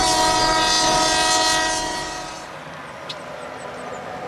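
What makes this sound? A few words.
train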